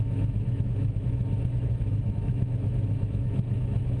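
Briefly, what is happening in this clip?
Off-road race car's engine heard from inside the cabin: it idles.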